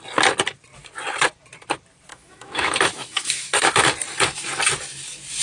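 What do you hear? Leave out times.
Irregular hard-plastic clicks, knocks and rattles as a handheld two-way radio and its rubber antenna are handled and fitted together.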